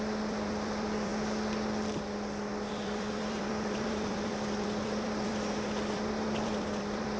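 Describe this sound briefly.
Diesel engine of a forestry machine running at steady working revs, a constant even hum with no change in pitch.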